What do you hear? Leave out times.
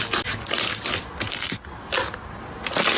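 Hands squeezing, pressing and folding clear jelly slime, making rapid runs of sticky pops, crackles and squelches.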